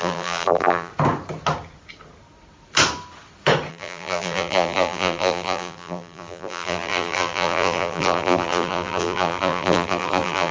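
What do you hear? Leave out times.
A hand tool scraping across wood in quick, even strokes as a tenon of a corner bridle joint is trimmed.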